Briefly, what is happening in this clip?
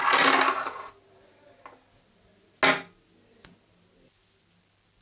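Metal tool being handled.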